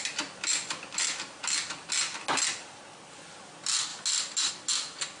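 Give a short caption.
Socket ratchet clicking in short, uneven runs as it loosens the 10 mm nut on a car battery's negative terminal clamp.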